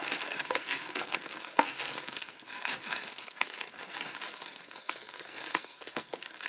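Thin plastic bag crinkling and rustling continuously as hands work a speaker out of it, with one sharp click about one and a half seconds in.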